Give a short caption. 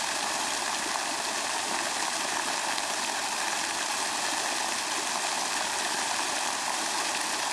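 Steady, unbroken rush of running water.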